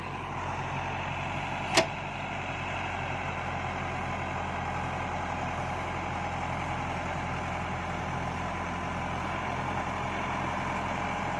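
JCB backhoe loader's diesel engine running steadily. A single sharp click about two seconds in.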